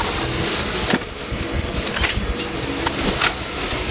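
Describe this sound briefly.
Scattered plastic clicks and taps from an Acer Aspire laptop's plastic bottom case as it is handled and turned over.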